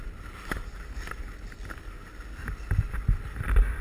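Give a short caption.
Skis sliding over snow.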